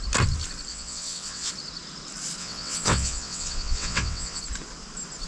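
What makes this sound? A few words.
knocks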